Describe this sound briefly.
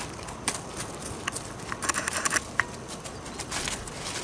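Tibetan Mastiff puppies' paws scuffling and running through dry fallen leaves.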